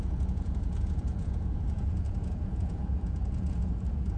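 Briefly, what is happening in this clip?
Airbus A380 landing, heard from inside the cabin: a steady low rumble on final approach.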